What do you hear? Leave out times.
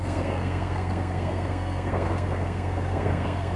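Narrowboat's engine running with a steady low drone as the boat cruises along the canal.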